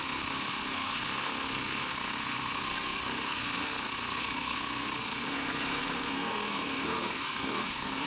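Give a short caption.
Husaberg FE570's single-cylinder four-stroke engine running under throttle, picked up by a helmet-mounted camera.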